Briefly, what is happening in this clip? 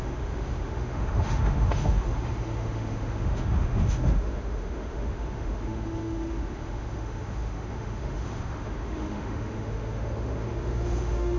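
Mercedes-AMG C43 engine and exhaust heard from inside the cabin.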